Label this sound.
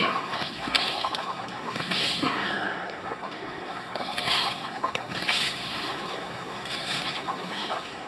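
knife carving wood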